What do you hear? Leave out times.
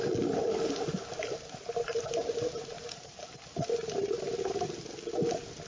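Muffled underwater gurgling and rumbling of water moving around a submerged camera, in uneven surges with a few short knocks.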